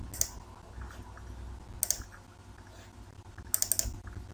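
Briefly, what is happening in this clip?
Computer mouse button clicking.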